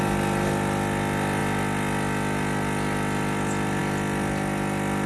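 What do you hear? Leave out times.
Whirlpool espresso machine's pump running with a steady hum while it pushes hot water through the ground coffee and brews into the cup.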